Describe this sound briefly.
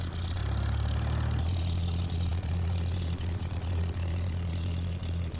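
1953 Farmall Super M tractor's four-cylinder engine running steadily as the tractor drives.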